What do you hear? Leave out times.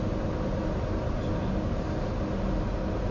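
Steady flight-deck noise of an airliner taxiing: a constant rushing hum from the idling engines and air-conditioning, with a few steady tones under it.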